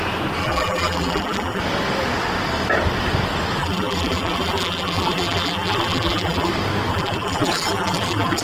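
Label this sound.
spatula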